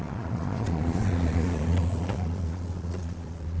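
Low engine rumble of a road vehicle, swelling over the first couple of seconds and then slowly easing off as it passes, with two light metal clicks from clips being hooked on.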